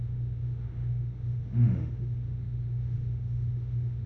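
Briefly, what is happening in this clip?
A steady low hum.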